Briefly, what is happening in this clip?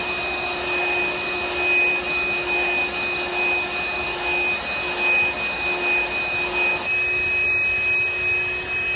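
THISWORX 12-volt handheld car vacuum running steadily as its nozzle is worked over carpet, a steady high motor whine over the rush of air.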